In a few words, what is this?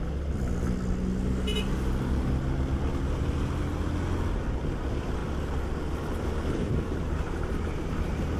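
motorcycle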